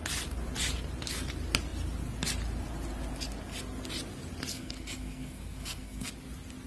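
Palette knife working a thick mound of paint: a string of short, soft scrapes and squelches with a few small clicks, over a low rumble.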